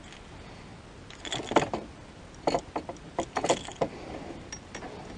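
Baitcasting reel being cranked in short bursts of clicking and rasping, about one and a half seconds in and again around three to four seconds in, as a hooked bass is reeled in.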